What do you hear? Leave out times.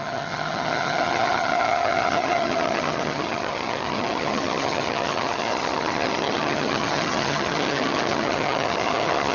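A diesel freight train approaches and passes as birds chirp.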